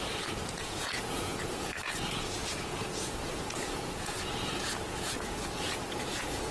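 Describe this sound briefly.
Soft-bristled grooming brush being stroked through a cat's fur.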